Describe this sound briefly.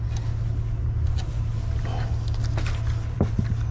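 A boat motor running steadily as a low hum.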